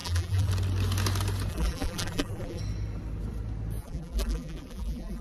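Low, steady rumble of a motor vehicle engine running, strongest in the first two seconds and then fading, with a few short clicks and brief voices near the end.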